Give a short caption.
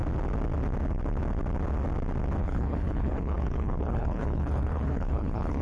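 Single-engine light aircraft's piston engine and propeller droning steadily in flight, heard loud from inside the cockpit, a deep constant hum under rushing noise.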